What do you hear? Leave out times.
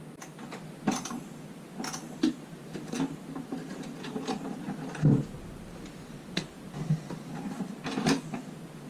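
Scattered clicks and taps of hand work with a screwdriver on a wooden chest.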